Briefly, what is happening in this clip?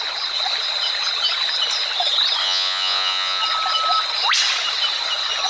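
Rainforest nature soundscape: a steady wash of running water under a constant high-pitched drone and rows of quick repeated chirps, with scattered bird notes.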